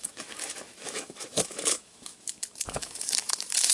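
Foil wrapper of a trading-card pack crinkling and crackling in gloved hands as the pack is opened, growing denser and louder near the end, with a soft thump about three seconds in.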